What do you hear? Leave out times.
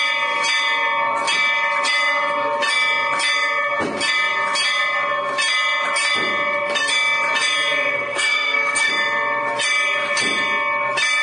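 Temple bell and a hanging brass gong ringing without pause for an aarti.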